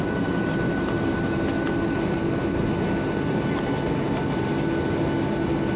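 Boeing 737-800 cabin noise while taxiing: the steady hum and whine of its CFM56 turbofan engines at low power, heard from a window seat over the wing. A second, lower whine joins about three and a half seconds in.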